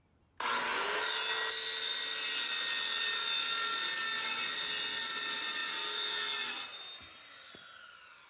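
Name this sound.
circular saw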